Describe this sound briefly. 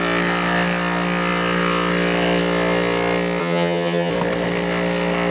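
Homemade vibrating ore classifier running: an electric motor with an offset weight shakes a plastic bucket sieve of sand mounted on a tire, giving a loud, steady hum with a noisy rattle over it.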